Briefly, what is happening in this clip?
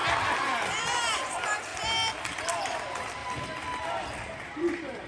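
A basketball bouncing on a gym's hardwood floor during play, amid the voices of players and spectators echoing in the hall.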